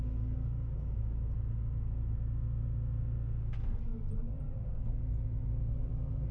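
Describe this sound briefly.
Cat 313 excavator's diesel engine running steadily under the operator, heard from the cab.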